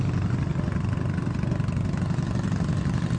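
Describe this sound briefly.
Engine of a motorized outrigger boat (bangka) running steadily, a low even drone that does not change.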